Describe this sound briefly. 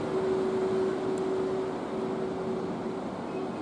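Container freight train hauled by an EF81 electric locomotive passing slowly: a steady hum over the running noise of the wheels on the rails. It grows gradually quieter as the locomotive draws away and the container wagons roll past.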